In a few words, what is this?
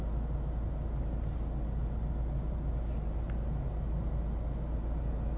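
rumble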